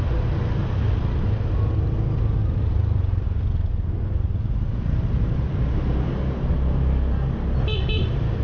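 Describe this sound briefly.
Street traffic heard from a motorbike on the move: a steady low rumble of engine, wind and road, with passing vehicles and a few short horn toots.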